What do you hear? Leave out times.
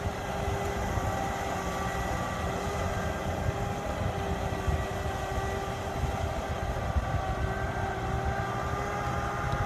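Heavy diesel farm machinery (the tractor and the rice combine harvester) running steadily, a deep engine rumble with a steady whine on top.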